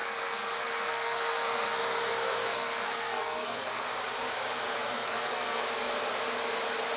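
Steady whooshing air noise with a constant hum, as from a ventilation fan running.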